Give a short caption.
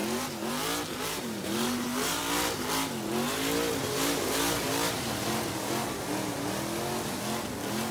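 Mega truck engines revving hard under load in a tug of war, their big mud tires spinning.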